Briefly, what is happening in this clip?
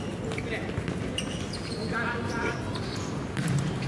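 Football being kicked and bouncing on a hard pitch: several sharp thuds.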